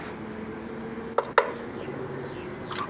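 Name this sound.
metal parts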